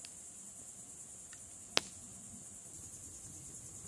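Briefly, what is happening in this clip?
Steady high-pitched chorus of crickets trilling.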